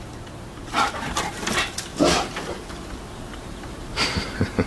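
Cane Corso making a few short, sharp vocal sounds: one about a second in, the loudest just after two seconds, and a quick cluster near the end.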